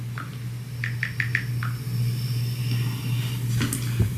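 Typing on a laptop keyboard: a quick run of about five light keystrokes about a second in, then a couple of sharper clicks near the end, over a steady low hum.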